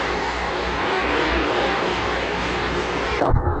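CB radio receiver hiss: steady static on the open channel between transmissions. It ends with a sharp click about three and a half seconds in, as the other station keys up.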